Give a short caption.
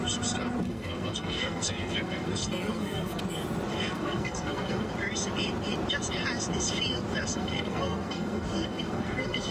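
Steady road and tyre noise inside the cabin of a 2011 VW Tiguan SEL cruising at highway speed. It runs on 18-inch wheels with 50-series tyres, which the owner believes make it noisier than smaller wheels with taller sidewalls would.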